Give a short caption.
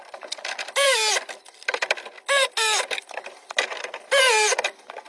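Gas torch flame hissing steadily with a faint steady whistle while copper and brass joints are soldered.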